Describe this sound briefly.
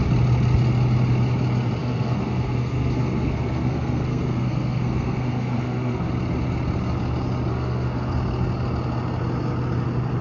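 A 2017 International 4300's 6.7-litre Cummins inline-six turbodiesel idling steadily.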